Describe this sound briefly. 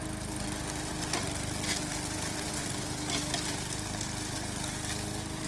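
Gasoline walk-behind push lawn mower engine running steadily under load while mowing.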